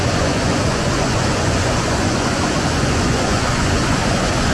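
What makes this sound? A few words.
river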